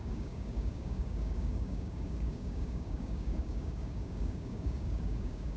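Steady low rumble of a Freightliner Cascadia semi truck's engine and road noise while it drives on the highway.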